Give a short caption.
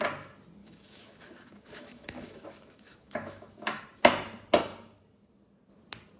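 Oracle cards being handled by hand: an irregular string of sharp taps and slaps, about nine in all.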